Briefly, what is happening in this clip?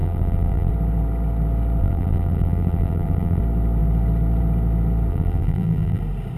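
Single-engine Cessna's piston engine and propeller heard from inside the cockpit, running steadily at approach power.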